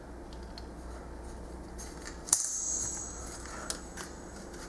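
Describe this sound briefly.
Small handling sounds of a dehydrator's metal heating-element frame and a replacement fuse lead being worked into place by hand.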